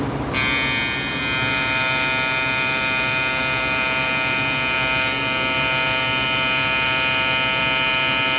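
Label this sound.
welding arc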